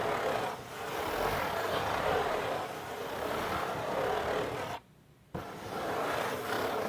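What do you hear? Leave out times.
Fingers scratching in circles on the lid of a Pizza Hut cardboard pizza box.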